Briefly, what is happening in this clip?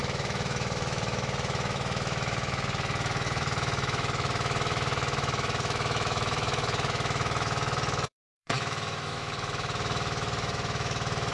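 Engine of a small motorized outrigger boat running steadily under way, a loud even drone with a strong low hum.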